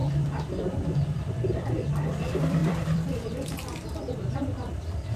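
A bird cooing several times in low, drawn-out calls, with low voices in the background.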